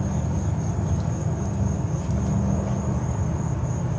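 Insects chirring in a thin, steady high drone over a steady low rumble.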